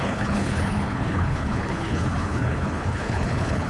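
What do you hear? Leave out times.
Steady road noise and engine hum of a car driving, an even rumble with no breaks.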